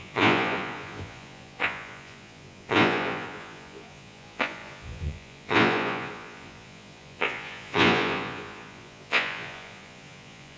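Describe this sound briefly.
Profi Line 8.16 20-shot firework battery with a red Falling Leaves effect, sold as a low-noise effect, firing its tubes one after another.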